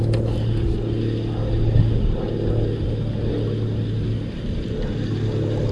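A motorboat engine running steadily with a low, even hum. A couple of short, sharp clicks come at the very start.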